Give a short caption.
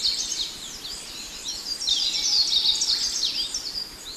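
Small birds chirping in quick runs of high-pitched notes.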